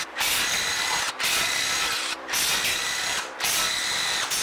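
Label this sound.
impact wrench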